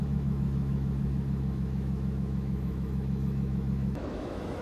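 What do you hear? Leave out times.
Outdoor city street ambience.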